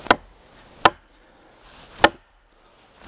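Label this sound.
saw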